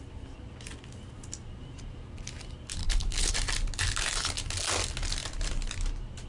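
The foil wrapper of a Topps Stadium Club Chrome baseball card pack being torn open and crinkled. A loud crackling starts about three seconds in, runs for about three seconds, then dies away.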